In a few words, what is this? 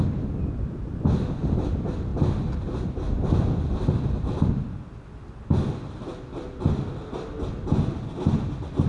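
thumps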